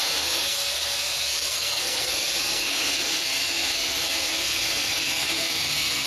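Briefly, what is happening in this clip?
Handheld electric angle grinder grinding into the steel frame of an iron gate.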